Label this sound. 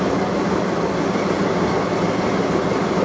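diesel locomotive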